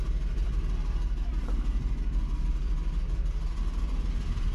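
Wind buffeting the microphone: a loud, steady low rumble that flutters in strength.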